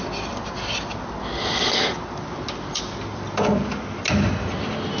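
Handling noise of a laser cutter's nozzle assembly being pushed back up into its lens tube holder: a soft rub around two seconds in, a sharp click about three seconds in, and two light knocks near four seconds.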